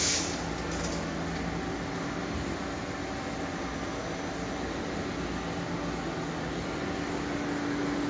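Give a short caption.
Steady machinery hum with a couple of steady low tones.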